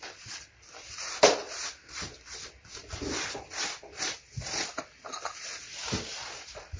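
Wide paint brush scrubbing paint onto rough brick: a run of short scratchy strokes, about two or three a second, with one louder stroke about a second in.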